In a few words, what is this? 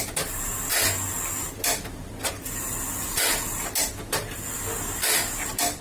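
spoon and pan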